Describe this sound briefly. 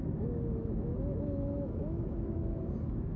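Steady low road and engine rumble heard inside a moving car's cabin.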